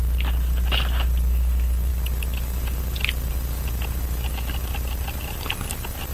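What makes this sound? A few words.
hand tools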